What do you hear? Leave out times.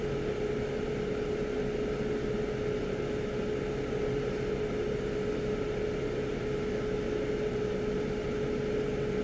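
A small fan motor runs with a steady hum and a constant mid-pitched tone. Any scraping of the paste is not heard above it.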